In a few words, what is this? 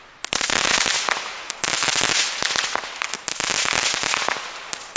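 firework battery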